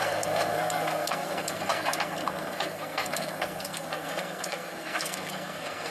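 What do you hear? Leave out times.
Farmall tractor engine running steadily while pulling a side-delivery hay rake, with the rake's reel and tines rattling and clicking.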